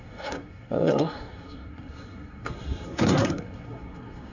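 Metal tailgate latch on a Suzuki Carry kei truck's bed worked by hand, with one sharp metallic clank about three seconds in.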